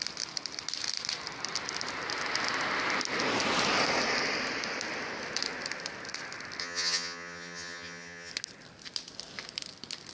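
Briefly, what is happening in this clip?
Burning pile of dry grass and hay crackling with many sharp pops.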